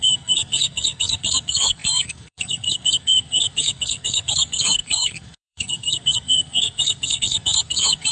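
Rapid, high-pitched chirping, about four chirps a second, over a low rumble. The same three-second stretch plays three times, with a short break between each, and stops just before the end.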